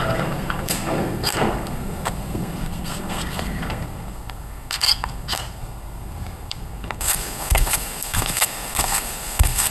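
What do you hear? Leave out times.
DSLR camera shutter clicking.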